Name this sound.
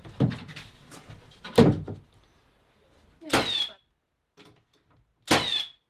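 hammer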